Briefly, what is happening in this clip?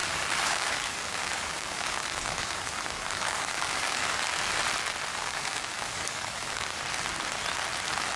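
Steady rain falling on a pond's surface, an even hiss of many drops striking the water.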